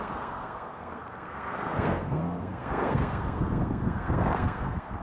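Street traffic outdoors: a car going by over steady outdoor noise and low rumble, growing louder from about two seconds in.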